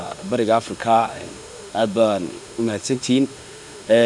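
A man's voice speaking in phrases with short pauses, answering an interview question.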